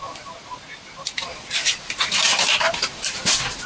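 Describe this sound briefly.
A metal spoon tapping against a paper sachet of instant dry yeast and the sachet rustling as the yeast is shaken out into a glass bowl of flour.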